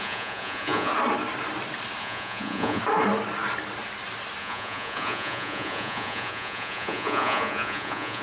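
Chicken frying in a little water in a metal pot, sizzling steadily while a long metal spoon stirs it, with a few louder scrapes of the spoon against the pot about a half and two and a half seconds in.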